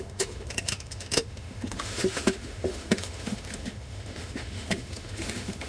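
Handling noise of a metal canister and its lid: scattered short clicks and knocks, with some rustling as it is pushed into a nylon duffel bag.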